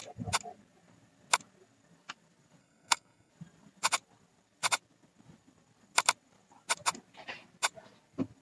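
Computer mouse button clicking: about a dozen sharp, separate clicks at an irregular pace, several in quick pairs like double-clicks.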